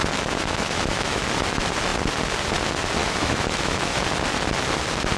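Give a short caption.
Steady hiss dotted with frequent small crackles and pops: the surface noise of an archival recording.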